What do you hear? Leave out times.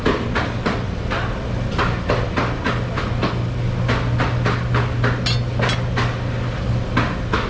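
Chef's knife knocking and tapping on a wooden cutting board as a cantaloupe is sliced, in many short irregular knocks, over a steady low hum.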